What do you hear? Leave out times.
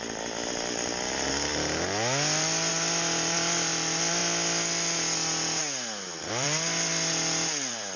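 A sharp knock.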